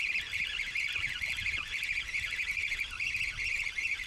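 Spinning reel on a feeder rod being wound steadily, a fast high-pitched buzzing whirr, as a hooked fish is reeled in.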